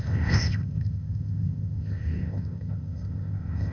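Steady low electrical hum, with a short soft hiss like a breath about half a second in.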